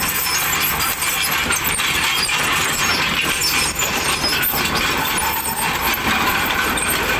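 Tracked excavator's diesel engine running steadily, with a dense metallic rattle over a low rumble.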